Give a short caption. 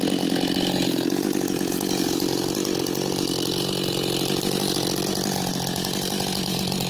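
Husqvarna 560XP two-stroke chainsaw idling.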